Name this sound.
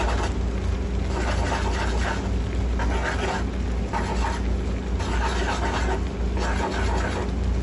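spatula stirring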